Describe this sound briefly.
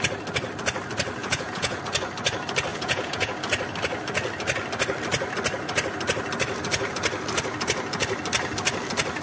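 Stationary single-cylinder diesel pump-set engine with twin flywheels running steadily under load, driving an irrigation pump. It runs with a fast, even beat that does not change in speed.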